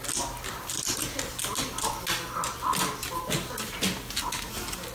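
A small dog pawing and scratching at a door: its claws give irregular sharp clicks and scrapes on the door and the hard floor.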